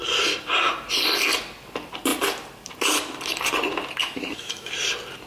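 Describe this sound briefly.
Close-up mouth sounds of eating spicy chicken feet: wet sucking, smacking and chewing on the bones, with irregular noisy sniffs and breaths between bites.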